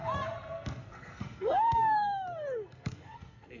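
A basketball bouncing on a hardwood gym floor: irregular thumps, the loudest right at the start. About halfway through there is one long voice call that rises and then falls in pitch.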